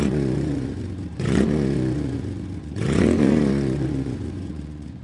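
An engine revved three times, about a second and a half apart, each rev rising quickly in pitch and then falling slowly as it dies away.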